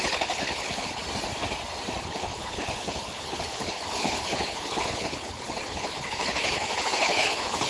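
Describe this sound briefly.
Indian Railways WAP-7 electric locomotive and its LHB coaches passing through a station at about 121 km/h. A rising hum builds as the train approaches.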